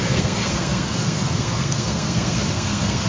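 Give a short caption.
Steady low rumble of road traffic.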